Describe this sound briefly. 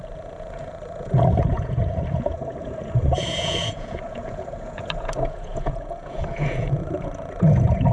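Scuba diver's regulator breathing underwater.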